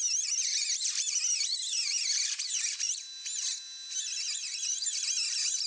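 Pneumatic grinder spinning a polycarbide stripping wheel against the bare steel of a car hood, stripping off paint and surface rust. A high whine wavers up and down in pitch as the wheel is pressed on and eased off.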